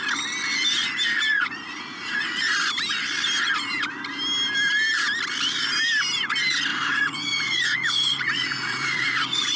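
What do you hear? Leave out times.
Downy peregrine falcon chicks begging for food as they are fed, a continuous stream of rapid, overlapping high-pitched calls.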